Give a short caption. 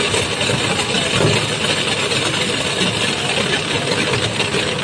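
Water heating to a boil in a steel bowl on an induction cooktop: a steady bubbling hiss and hum.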